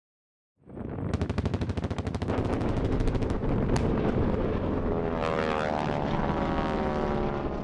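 Airshow pyrotechnics and low-flying radial-engined warbird replicas: the sound cuts in just under a second in with a rapid string of sharp cracks, like machine-gun fire, over the heavy rumble of a pyrotechnic blast, with one louder crack about four seconds in. From about five seconds the engine note of a low-passing aircraft falls in pitch as it goes by.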